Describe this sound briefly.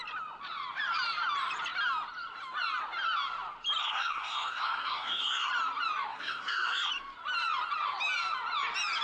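A large flock of gulls calling all at once: a dense, unbroken chorus of overlapping squawks.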